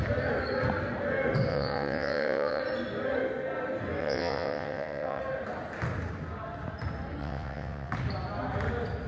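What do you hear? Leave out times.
Basketball game sounds in a gym: a basketball bouncing on the hardwood floor, short high sneaker squeaks, and players' and spectators' voices calling out, all echoing in the large hall.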